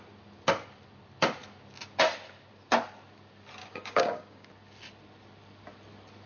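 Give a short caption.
Machete chopping into an upright bamboo pole.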